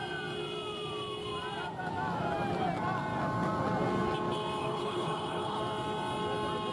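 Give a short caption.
Vehicle horns sounding continuously, several held tones overlapping, over the running of many motorcycle engines.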